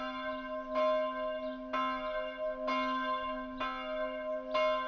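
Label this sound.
church bell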